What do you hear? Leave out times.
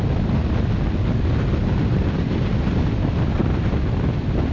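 Steady wind rushing over the microphone of a camera on a moving car, mixed with continuous road noise at highway speed.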